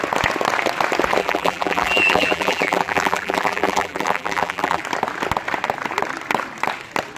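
Audience applauding in a hall, with a short whistle from the crowd about one and a half seconds in. The clapping thins out toward the end.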